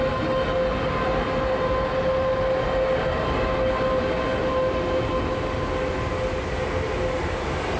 三貂嶺, 瑞芳區, New Taipei City - Train traveling through
Next to the tracks, Train traveling through, Zoom H4n+ Rode NT4
Ruifang District, New Taipei City, Taiwan, 21 November 2011, ~16:00